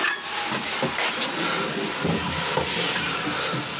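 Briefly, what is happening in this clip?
Vacuum cleaner running with a steady hissing drone, with a few faint knocks over it.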